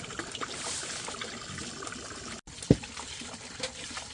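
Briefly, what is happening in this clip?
Hands swishing and rinsing green leaves in a plastic basin of water, over a steady trickle of water running into a basin, with a few louder splashes.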